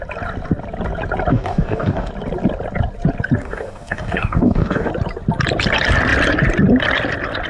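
Underwater water noise around a diving camera: sloshing and gurgling with scattered knocks, building to a louder rush of bubbles from about five seconds in.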